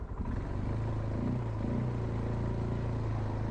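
The 176 cc engine of a GA200 ATV running under throttle as it is ridden, rising in level about half a second in and then holding steady.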